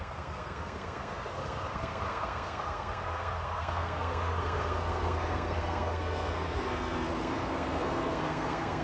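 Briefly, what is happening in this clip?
Semi truck with a scrap-metal trailer passing at highway speed.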